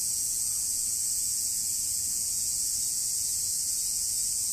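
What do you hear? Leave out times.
Steady high-pitched insect chorus.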